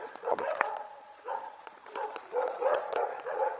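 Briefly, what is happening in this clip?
Border Collie puppies about six weeks old yipping and whining in short calls, one after another, with a few faint clicks.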